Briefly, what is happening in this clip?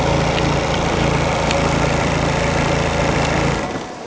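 Renault Mégane II engine idling steadily, heard from inside the cabin.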